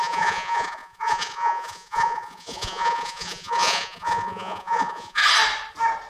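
Belgian Malinois-type police dog barking steadily and forcefully at a helper while straining on its leash, about two sharp barks a second, during protection (bite-work) training.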